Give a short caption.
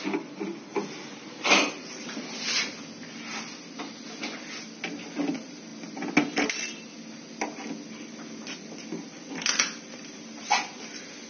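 Irregular clicks and knocks of a screwdriver and screws against the plastic housing of a visible spectrophotometer as its cover screws are taken out and the outer cover is taken off.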